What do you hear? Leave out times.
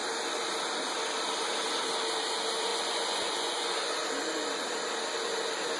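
Handheld blow dryer running steadily while drying a dog's coat: an even rush of air with a constant hum.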